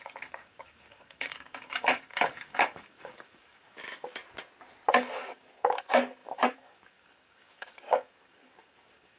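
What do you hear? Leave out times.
Cats pawing and scratching at a wooden puzzle box, with the toy balls inside knocking against its walls: irregular clusters of taps, clicks and scrapes with short pauses between.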